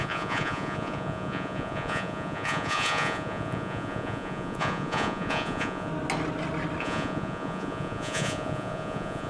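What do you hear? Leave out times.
Metal sauté pan knocking and scraping on the grate of a commercial gas range as it is swirled to melt butter into a white-wine pan sauce.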